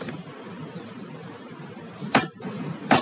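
Computer keyboard keystrokes pressed one at a time: a sharp click at the start, two light taps shortly after, then two louder clacks about a second apart near the end.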